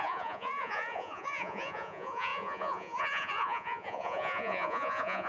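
A group of children shouting and chattering over one another, high-pitched and continuous, as they scramble together over a basin.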